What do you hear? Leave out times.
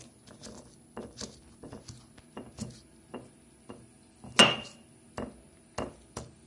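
Stone pestle crushing and grinding red chillies, garlic, salt and kencur in a stone mortar: sharp stone-on-stone knocks mixed with rubbing strokes.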